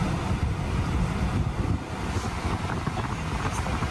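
Car running, with a low, uneven rumble.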